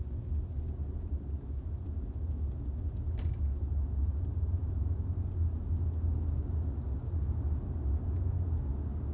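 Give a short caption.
Steady low rumble of a moving vehicle heard from inside its cabin.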